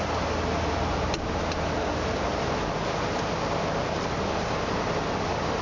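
Steady rushing background noise, with two light clicks about one and a half seconds in from hands working the negative battery terminal and its cable.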